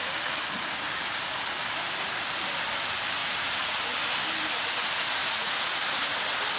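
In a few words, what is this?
ambient noise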